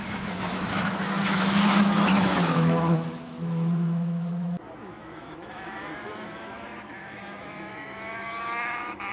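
Rally cars at full speed on a special stage. First a car runs loud and close for about five seconds, with a brief lift of the throttle partway through, and cuts off abruptly. Then a Peugeot 208 R5's turbocharged four-cylinder engine is heard approaching, its pitch climbing steadily under acceleration with a quick break for a gear change near the end.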